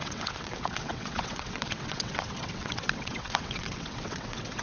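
Rain falling into puddles of standing water and onto wet mud: a steady hiss scattered with many small, separate drop ticks.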